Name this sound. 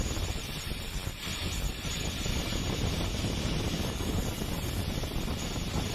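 angle grinder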